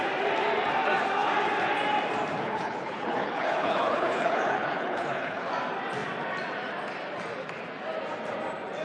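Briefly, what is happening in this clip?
Dodgeballs bouncing and smacking off the gym floor and players during a dodgeball game, under steady shouting and chatter from players and spectators in an echoing hall.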